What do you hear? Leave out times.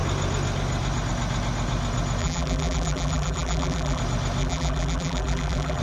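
1993 Ford L8000 dump truck's diesel engine idling steadily.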